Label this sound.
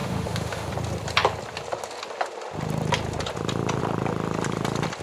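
cat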